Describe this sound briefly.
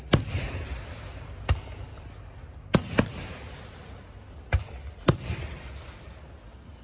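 Aerial fireworks shells launching and bursting.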